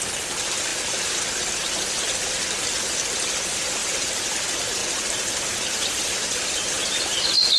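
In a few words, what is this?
bird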